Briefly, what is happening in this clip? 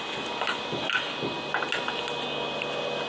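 Irregular clicks and knocks of hands and tools working a caboose's metal cupola window frame and aluminum window track.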